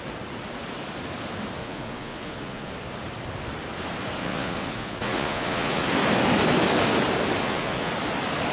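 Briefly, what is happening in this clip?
Steady rushing noise of the flooded Arkansas River's fast current, mixed with wind on the microphone.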